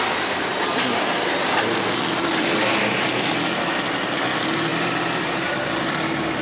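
Dodge Challenger's engine running with a steady low exhaust rumble as the car pulls slowly away.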